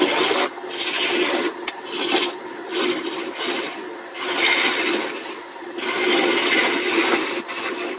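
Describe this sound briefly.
Wood lathe running with a steady motor hum while a gouge cuts a spinning magnolia fork blank, a scraping hiss of wood being cut.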